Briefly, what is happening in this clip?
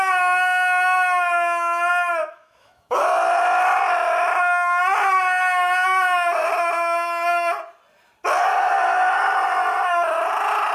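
Husky howling.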